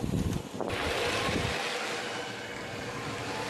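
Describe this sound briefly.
A small utility cart driving off, its motor giving a steady hum, with wind gusts thumping on the microphone.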